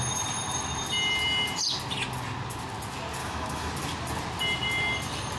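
A steady low rumble of road traffic, with two short steady beeps about three seconds apart and a single brief falling bird chirp about one and a half seconds in.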